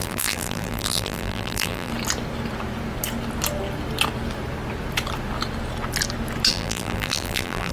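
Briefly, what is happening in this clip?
A person biting and chewing sauced chicken wings close to the microphone: irregular sharp mouth clicks.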